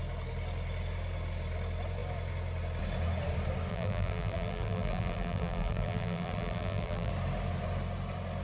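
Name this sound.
diesel engine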